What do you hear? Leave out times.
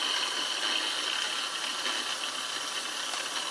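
Small 1930s steam turbine running on steam at about 55 psi.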